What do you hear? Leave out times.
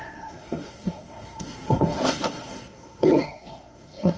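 Kitchen knife cutting tomatoes on a plastic cutting board: a few separate knocks of the blade.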